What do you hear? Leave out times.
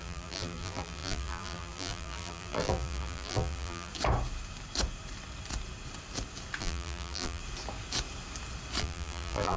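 Flatbread dough cooking in a nonstick frying pan. It begins with scattered sharp clicks and small pops.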